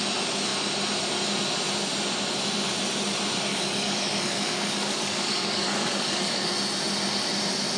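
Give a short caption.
TIG welding arc on a steel pipe running at about 160 amps during the root reinforcement pass.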